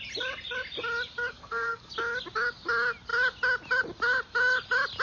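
Mother hen calling loudly, a fast run of short repeated notes that become regular at about four a second and louder about halfway through, with chicks peeping.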